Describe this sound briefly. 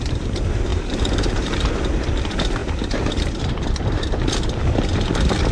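A mountain bike running down a dirt singletrack: wind buffeting the camera microphone, tyres on dirt and the bike rattling over bumps.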